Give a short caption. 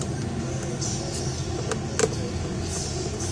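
Light clicks and taps of a small Phillips screwdriver turning out screws from a laptop's metal-and-plastic bottom case.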